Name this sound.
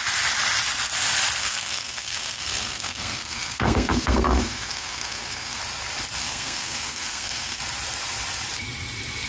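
frying pan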